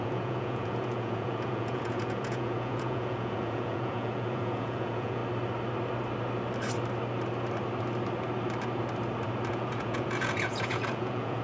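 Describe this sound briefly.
A steady motor hum, like a fan or air-conditioning unit, runs at an even level. Over it come a few short crackles and rustles from gloved hands working carbon-fibre cloth.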